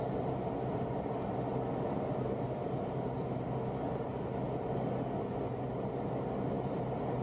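Steady rumble of a moving vehicle with a low, even hum.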